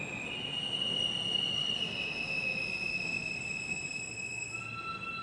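R160 subway train braking into the station, running past at low speed with a steady high-pitched squeal whose tones step up and down in pitch a few times over the rumble of the wheels.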